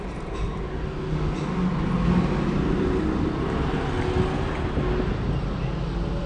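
Steady low rumble of street traffic, with faint voices in the background.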